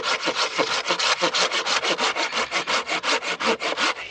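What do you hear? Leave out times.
Curved-blade hand pruning saw cutting through a dry dead branch in quick, even back-and-forth strokes, stopping briefly a few times. A few sharp knocks of wood stand out between the runs of strokes.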